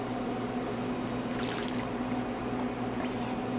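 A short airy slurp about halfway through as wine is sipped from a glass, over a faint steady electrical hum.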